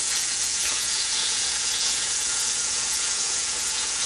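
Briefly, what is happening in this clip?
Tofu slices sizzling steadily as they pan-fry in oil.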